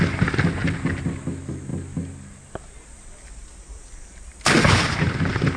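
Black-powder matchlock guns firing: a volley goes off at the start and rumbles away over a couple of seconds, then a single close shot about four and a half seconds in.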